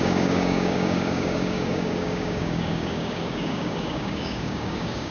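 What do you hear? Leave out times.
A motor vehicle passing by.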